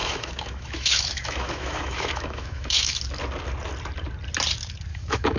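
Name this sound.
water splashing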